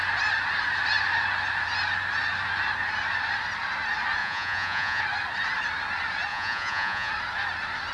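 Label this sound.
snow geese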